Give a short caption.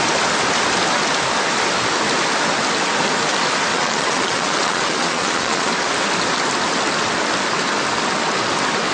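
Shallow river running steadily over gravel riffles and rapids.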